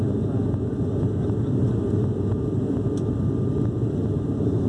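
Steady low drone inside the cabin of an ATR 72-600 from its twin Pratt & Whitney PW127M turboprop engines and propellers, mixed with airflow noise, during the climb after takeoff.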